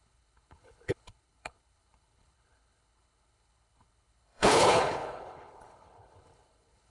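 A single rifle shot from a Mosin Nagant M44 firing 7.62x54R: one sharp crack a little under four and a half seconds in, ringing out and fading over about a second. Two faint clicks come before it.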